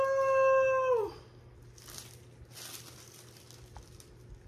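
A cat's single long meow, held at one pitch and then falling away at the end.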